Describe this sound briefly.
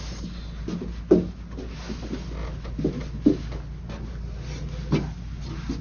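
Low steady hum of a quiet indoor room.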